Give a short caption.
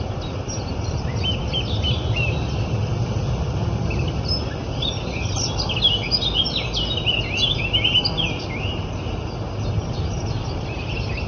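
Many small birds chirping and twittering in a faint, busy chorus, the high chirps coming in clusters over a quiet outdoor background.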